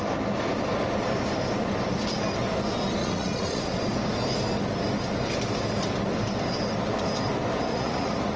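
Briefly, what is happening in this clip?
Keihan limited express electric train running at speed, heard from inside the front car: a steady rumble of wheels on rail with a low motor hum and scattered clicks from the rail joints.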